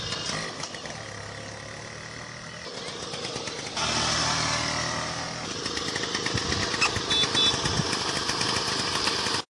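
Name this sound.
scooter engine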